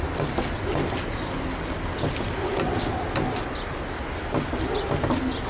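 Hands kneading a çiğ köfte mixture of raw minced meat, bulgur and pepper paste in a metal tray, with about ten irregular sharp slaps of hands and mixture against the tray over a steady low background rumble.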